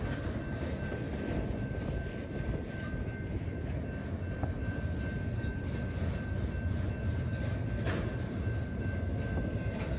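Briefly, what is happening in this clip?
BNSF intermodal freight train cars rolling past on the rails: a steady heavy rumble of wheels with a thin steady high tone above it and a couple of sharp clicks.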